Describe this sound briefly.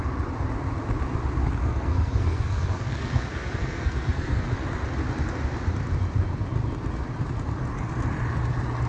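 O gauge model train running along its track, heard from a camera riding on one of its cars: a steady rumble and clatter of the wheels on the rails.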